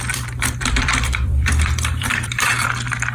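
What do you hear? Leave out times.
Hand-cranked automaton with laser-cut wooden gears and 3D-printed plastic legs clattering as the crank turns.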